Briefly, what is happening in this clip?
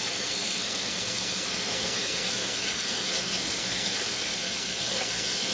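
Tap water running steadily onto the lid of a stainless steel pressure cooker in a stainless steel sink and splashing off it: cold water poured over the cooker to depressurize it before opening.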